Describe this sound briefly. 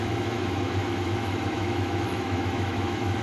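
Steady hum of a running motor, with a faint constant whine above it.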